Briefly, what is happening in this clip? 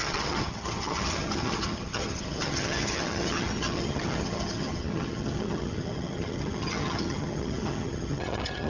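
Excavator with a crushing jaw tearing up a Boeing 747's aluminium fuselage: diesel engine rumble under metallic crunching and grinding.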